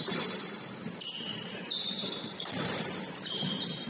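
A basketball bouncing a few times on a hardwood gym floor, the loudest bounce about two-thirds of the way through, with short high-pitched sneaker squeaks on the court.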